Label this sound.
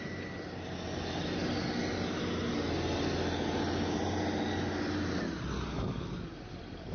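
wheel loader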